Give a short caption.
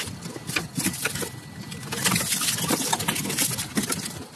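Brittle plastic of a failed coolant T-junction connector cracking and crunching as it is crushed off the pipe with groove-joint pliers. Irregular small cracks and clicks, with a few louder crunches.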